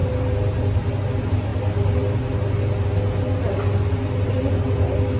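Induction cooktop heating a large stainless-steel pot, humming steadily: a low drone with two faint steady higher tones over a fan-like hiss.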